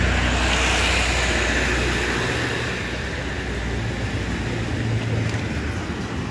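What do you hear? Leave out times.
Street traffic.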